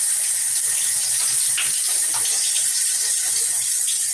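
Tap running steadily into a bathroom sink, with scattered splashes as water is scooped up to rinse the face after a shaving pass.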